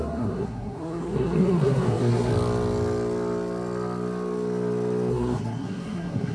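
Small children's quad bike running under a rider, dipping then revving up just under a second in, holding a steady pitch, then easing off near the end.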